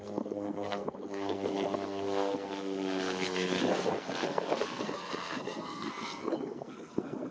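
Cessna 208 Caravan turboprop and propeller humming as the aircraft flies past low on final approach to land. The hum is loudest about three to four seconds in, then gives way to a broad rushing noise that fades as the plane moves on toward the runway.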